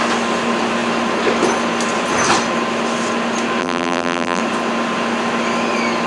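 Steady hum inside a standing electric train car: the air conditioning and onboard equipment running, with one constant low tone and a fainter higher one. A few light knocks come about one to two seconds in.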